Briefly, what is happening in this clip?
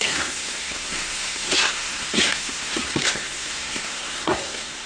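Food sizzling in hot oil while it is stirred. Sharp knocks and scrapes of a utensil against the pan come in clusters, between stretches of steady sizzle.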